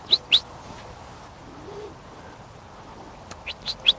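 Handler's herding whistle: a quick run of about four short rising notes at the start and another run of about five near the end, a whistled dog-working command.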